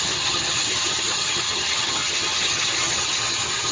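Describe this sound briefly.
Bathroom sink tap running steadily into the basin during face washing with a washcloth.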